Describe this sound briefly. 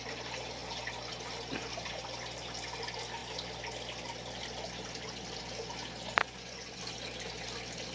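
Steady low hiss and hum.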